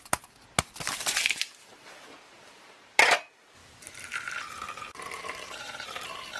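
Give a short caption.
A foil-lined instant coffee packet crinkling and being torn open, with many sharp crackles and rustles, and the granules shaken out into a small glass.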